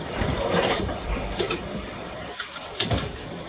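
Metal tongs clinking against a cooking pot as potatoes are handled in it: a few sharp clicks over a steady background hiss.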